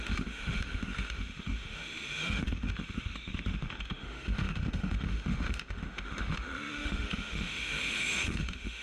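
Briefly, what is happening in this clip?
Motocross bike's engine revving up and falling off again and again as it is ridden hard, heard from on the bike with wind rushing over the microphone.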